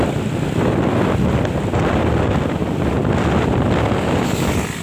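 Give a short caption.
Wind rushing and buffeting over the microphone of a phone carried on a moving motorcycle, in uneven gusts, with road and traffic noise underneath.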